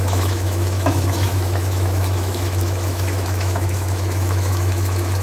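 Beef strips simmering in their sauce in a wok, a steady bubbling hiss, stirred with a wooden spatula; the beef is cooked through and tender. A steady low hum runs underneath.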